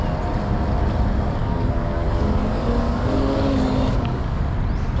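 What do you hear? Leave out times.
Heng Long Atlantic Yacht RC boat's electric motor whining as it is driven, the pitch of the whine stepping up and down with the throttle, over a steady low rumble.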